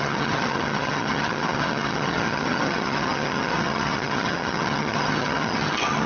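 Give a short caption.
On-car brake lathe running.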